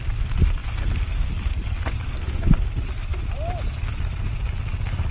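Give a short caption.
Steady low wind rumble on a moving camera's microphone.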